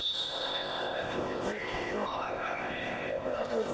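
Referee's whistle, one high steady blast lasting about a second near the start, signalling the wrestlers to begin. Crowd chatter echoes around the sports hall.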